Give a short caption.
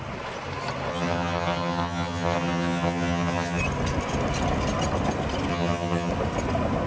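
Heavy diesel engines of earthmoving machinery (bulldozer and dump trucks) running steadily under work.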